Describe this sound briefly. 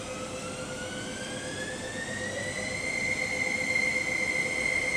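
MTR East Rail SP1900 electric train pulling away from the platform. Its traction motors whine.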